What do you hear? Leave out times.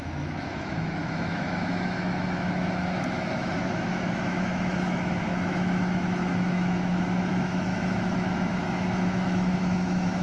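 Caterpillar motor grader's diesel engine running close by.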